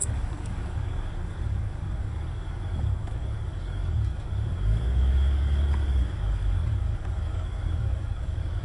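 Car cabin noise while driving: a steady low engine and road rumble that swells louder for about a second around the middle, with a faint steady high whine.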